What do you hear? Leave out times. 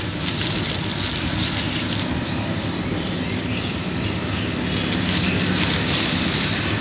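Plastic bag crinkling in the hands in irregular spells, over a steady low engine hum.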